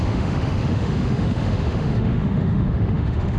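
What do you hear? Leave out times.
Rotax Max DD2 125 cc two-stroke kart engine running on track, largely covered by a steady, loud rumble of wind on the onboard camera's microphone.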